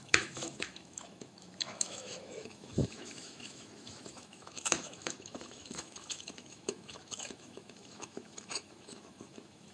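Someone eating: quiet chewing with scattered clicks and scrapes of a metal spoon against a bowl, a few of them sharper than the rest.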